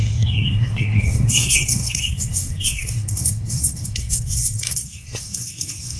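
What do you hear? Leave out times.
Short chirping calls in a wet spring woodland.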